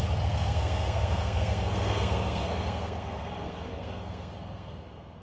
Sound effects > Vehicles
AEROMil-CU Avenger Plane, Pass By Nicholas Judy TDC
An Avenger plane passing by. Recorded at the Military Aviation Museum at Virginia Beach in Summer 2021.
avenger, fly-by, military, pass-by, Phone-recording, plane